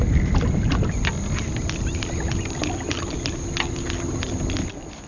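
Wind buffeting the microphone, overlaid by a quick, irregular run of sharp light clicks from the fishing tackle as a topwater walking lure is retrieved on a spinning rod and reel. The wind noise drops away abruptly near the end.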